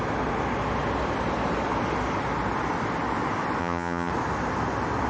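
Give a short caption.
City street traffic ambience: a steady wash of road traffic noise.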